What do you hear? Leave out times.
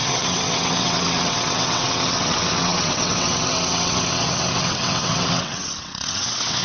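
Gas-powered string trimmer running at high throttle while cutting grass.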